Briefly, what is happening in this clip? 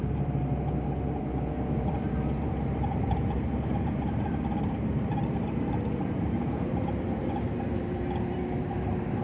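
Steady road and engine noise inside a car cruising on a highway.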